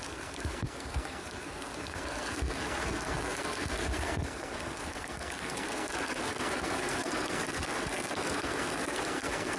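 Shallow stream running over stones, a steady rush of water that grows a little louder about halfway through. A few short low thumps sound in the first half.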